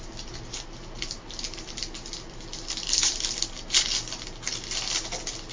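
Foil wrapper of a Panini Essentials basketball card pack crinkling and tearing as it is opened by hand, with louder crackles about two and a half and three and a half seconds in.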